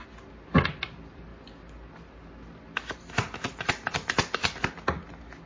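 Tarot cards being handled and shuffled by hand: one sharp tap about half a second in, then a quick run of card clicks lasting about two seconds from around halfway through.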